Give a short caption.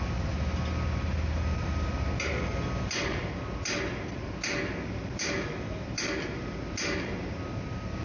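Construction-site machinery running with a steady low rumble while a backup alarm beeps on and off.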